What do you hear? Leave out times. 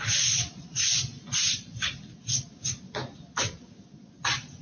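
Paper towel rubbed and dabbed over a raw, skin-on slab of bacon on a cutting board, drying it after a salt-water wash. It is a run of about a dozen short rustling swishes.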